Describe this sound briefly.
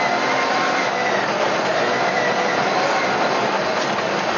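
Rally car at speed on a gravel stage, heard from inside the cabin: the engine's revs rise and fall again and again through gear changes over a loud, harsh, steady noise of gravel and tyres, with scattered short knocks.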